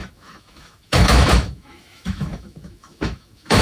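Plastic storage crates being shifted and knocked against each other, in sudden clatters. The loudest comes about a second in, and another loud one starts near the end.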